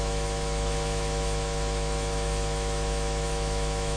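Steady electrical hum with a low hiss, a set of constant tones with no change, from the live sound feed while the instructor is silent.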